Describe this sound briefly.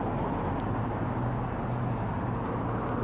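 Road traffic on a city street.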